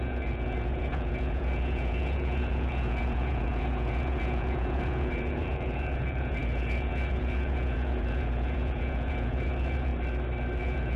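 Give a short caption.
Metra diesel locomotives idling at the head of a stopped commuter train: a loud, steady, deep engine drone with a steady high whine above it.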